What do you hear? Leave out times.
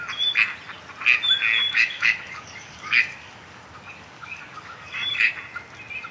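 Gadwalls calling: short nasal quacks and croaks, some single and some in quick runs of several calls.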